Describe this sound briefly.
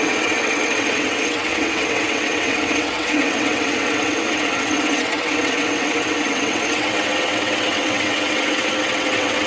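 Metal lathe turning aluminium bar stock.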